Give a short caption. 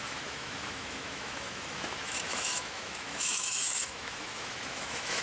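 Arum flower stalks being sliced into thin rings on a boti, a curved blade fixed upright on a wooden base.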